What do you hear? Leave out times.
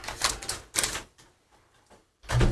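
Foil wrapper of a Panini Prizm football hobby pack tearing and crinkling as the pack is opened and the cards are pulled out, a quick run of sharp crackles.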